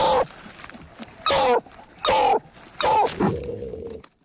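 Hunting dog baying at a paca holed up in its burrow: four loud barks less than a second apart, the last one trailing into a short held lower tone.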